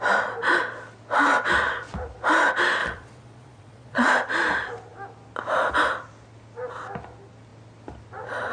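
A woman gasping and breathing hard in short, strained bursts, about a dozen of them at uneven intervals, as she struggles with her wrists bound. A low, steady hum sits underneath.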